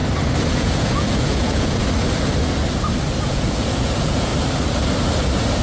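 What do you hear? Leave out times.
Mountain stream rushing steadily over rocky cascades and small waterfalls.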